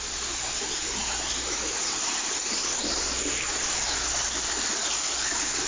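Steady hiss of a stream's running water, fading in at the start.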